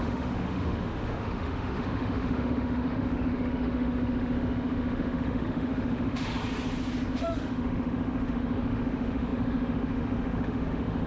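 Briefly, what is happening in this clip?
Mack concrete mixer truck's diesel engine running steadily as the truck pulls up close.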